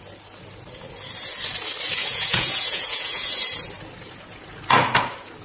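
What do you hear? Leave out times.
Tomato sauce with macaroni simmering and sizzling in a stainless steel frying pan while a wooden spoon stirs, with scattered light knocks of the spoon against the pan.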